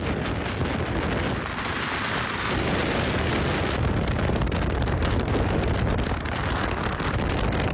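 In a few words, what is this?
wind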